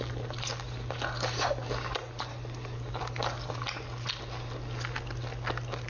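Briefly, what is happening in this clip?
Close-miked biting and chewing of a crisp-crusted burger with egg and meat filling: crunching, crackling and wet mouth sounds, over a steady low hum.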